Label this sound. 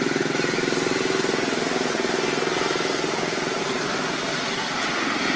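engine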